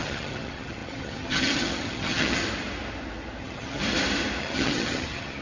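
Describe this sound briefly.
CSX freight train of autorack cars rolling past with a steady low rumble.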